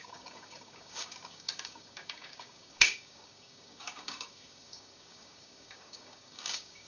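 Scattered light metallic clicks and clinks of hands working at a lathe chuck, swapping a crankcase casting, with one sharp click about two and a half seconds in.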